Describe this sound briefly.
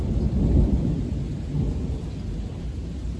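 Thunder rumbling in low, rolling swells.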